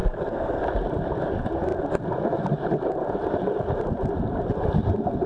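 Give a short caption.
Pool water heard underwater: a steady, muffled rushing churn with many small clicks and bubbling as swimmers in fins move about close to the microphone.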